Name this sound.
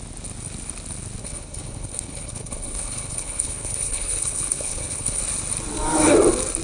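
snowmobile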